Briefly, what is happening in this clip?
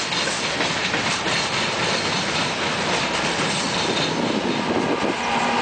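Coal hopper cars of a unit coal train rolling past, their wheels clicking over the rail.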